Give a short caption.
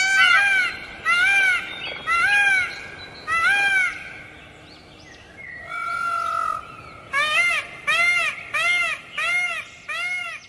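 Indian peafowl (peacock) calling.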